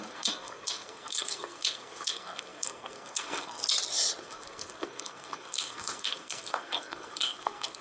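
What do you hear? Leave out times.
Close-miked eating sounds: fingers mixing and squeezing rice with oily curry, and chewing with lip smacks, heard as a steady run of short, sharp clicks and smacks.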